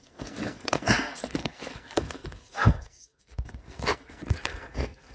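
Footsteps and brush rustling as someone forces a way through thick undergrowth, in irregular bursts with a heavier step about two and a half seconds in.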